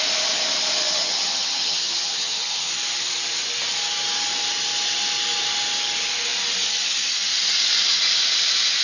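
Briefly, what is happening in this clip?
Plasma cutter torch cutting, its arc and air jet making a loud, steady hiss.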